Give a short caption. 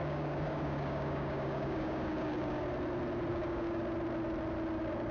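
Motorcycle engine running at a steady cruise.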